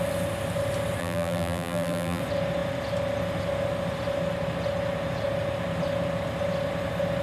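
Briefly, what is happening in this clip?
JR KiHa 40 and KiHa 47 diesel railcars running steadily with a hum as the train comes to a stand at the platform.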